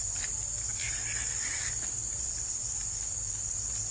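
Steady shrill chorus of insects, a constant high-pitched drone, with a few faint clicks and a brief louder rasp about a second in.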